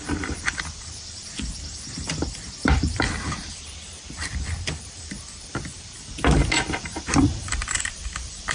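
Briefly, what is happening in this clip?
Irregular clicks, taps and light metallic clinks of a Dremel flex shaft's cable and fittings being handled and fitted back together by hand.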